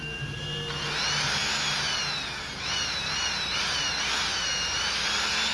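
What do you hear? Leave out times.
Brushed universal motor of an opened-up Bosch GHB 220 hammer drill running up on its trigger with a rising whine.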